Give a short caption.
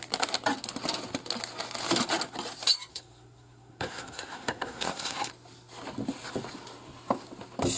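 Unboxing a plastic model kit.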